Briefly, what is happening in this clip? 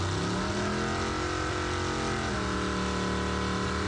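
Drag car's engine revved up and held at high revs through a burnout, its rear tyres spinning.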